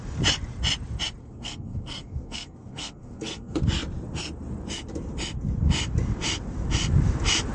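Bee smoker bellows being pumped steadily, a short breathy puff of air about three times a second, fanning the burning cedar shavings in the fire chamber to keep them lit and hot.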